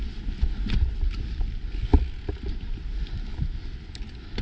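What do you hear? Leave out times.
Mountain bike rolling fast down a dirt singletrack: a steady rumble of knobby tyres on dirt and wind buffeting the microphone, with scattered sharp clacks and rattles from the bike jolting over bumps.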